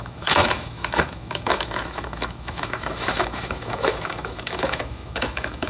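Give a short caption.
Scissors cutting into a clear plastic blister pack, with irregular clicks, snips and crinkling of the stiff plastic.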